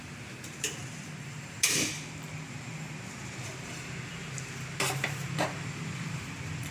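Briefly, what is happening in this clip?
Scattered knocks and clinks of plates and utensils being handled at a stainless steel kitchen sink.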